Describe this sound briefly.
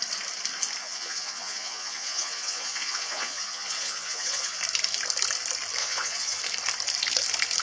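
Hot-spring water pouring steadily from a pipe spout into an outdoor bath tub, a continuous splashing gush with many small splashes on the pool's surface.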